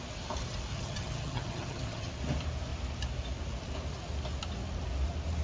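Steady low rumble with a few light clicks and taps scattered through it: the working background of a breakfast-shop kitchen.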